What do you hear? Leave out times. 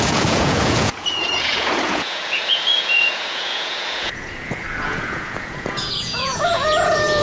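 A string of short nature recordings cut one after another: first a rush of noise.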